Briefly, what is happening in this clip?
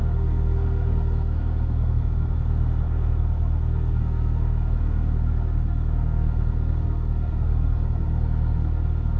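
Cessna 172's piston engine and propeller running steadily, heard from inside the cockpit.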